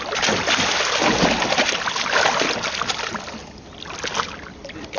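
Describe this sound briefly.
Large wels catfish thrashing at the surface beside the boat, splashing the water in several bursts.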